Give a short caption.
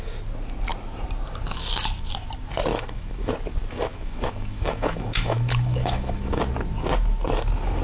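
Crunchy biting and chewing of crisp, unripe green mango slices dipped in chili salt, a fast irregular run of sharp crunches.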